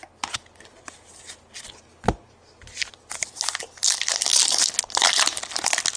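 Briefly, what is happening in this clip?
A trading-card pack wrapper crinkling and tearing open.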